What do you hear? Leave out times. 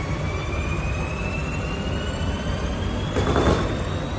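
Festival fireworks: a long whistle rising slowly in pitch.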